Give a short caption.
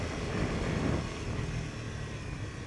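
Car driving along a dirt road: steady engine and tyre rumble.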